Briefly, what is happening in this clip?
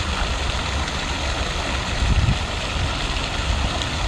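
Steady outdoor noise of a pond fountain's spraying water.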